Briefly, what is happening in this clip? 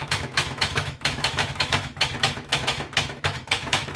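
Olivetti Lettera 10 portable manual typewriter being typed on: fast runs of key strikes, broken by a few short pauses.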